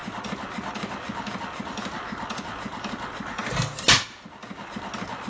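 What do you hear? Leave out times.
IHC 3 HP vertical screen-cooled engine running on its hit-and-miss governor.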